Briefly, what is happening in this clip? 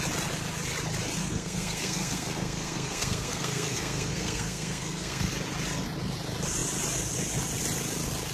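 A motorboat's engine running steadily at speed, with water rushing and splashing along the hull.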